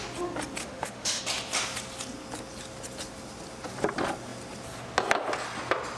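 Kitchen handling noise: scattered light clicks and knocks, with a few louder knocks about four and a half and nearly five and a half seconds in, over a steady low hum.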